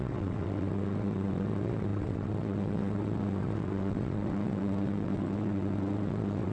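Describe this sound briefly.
A loud, steady low hum with a rushing noise over it, unchanging throughout, like a motor or machine droning.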